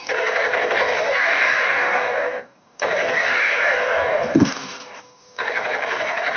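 A dog howling in long, rasping drawn-out cries of about two and a half seconds each, with short pauses between them. There is a single thump about halfway through.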